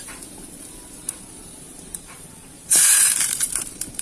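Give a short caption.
Curry cooking in a steel pot.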